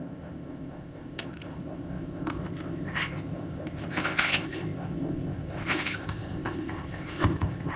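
Soft paper rustles and handling noises as the pages of a small hardback book are turned, several short rustles with the loudest about four seconds in, over a faint steady hum.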